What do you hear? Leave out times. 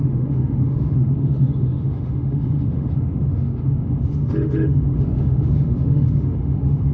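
Steady low drone of a car's engine and road noise heard from inside the cabin while driving.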